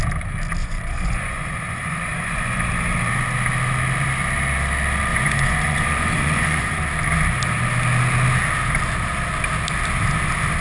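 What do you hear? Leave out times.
Vehicle driving along a winding mountain road: steady low rumble of engine and tyre noise with some wind on the microphone.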